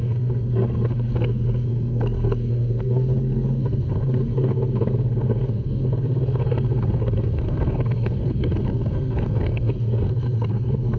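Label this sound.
motorboat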